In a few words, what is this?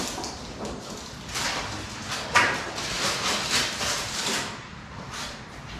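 paper rustling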